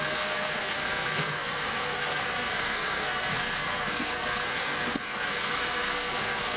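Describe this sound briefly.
Home-built sawmill running steadily with an even mechanical hum and whine, not cutting. A few dull low knocks come as a teak log is shifted on the carriage.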